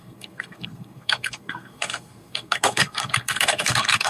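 Typing on a computer keyboard: a few separate keystrokes in the first two seconds, then a quicker run of keys near the end.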